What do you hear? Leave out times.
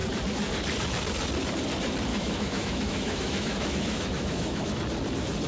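Steam locomotive hauling a train at speed, heard from a carriage window close behind it.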